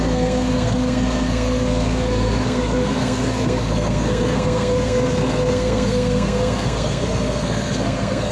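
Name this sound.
excavator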